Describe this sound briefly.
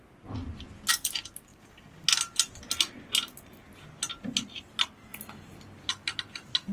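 Small nylon zip tie being threaded and pulled tight around a cable on a metal bike rack: several short runs of sharp ratcheting clicks.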